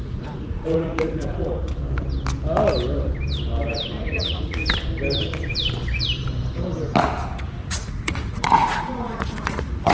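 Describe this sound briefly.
Pickleball paddles striking a hard plastic pickleball in doubles rallies.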